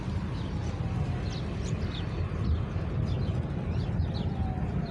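Small birds chirping, many short high chirps in quick succession, over a steady low rumble.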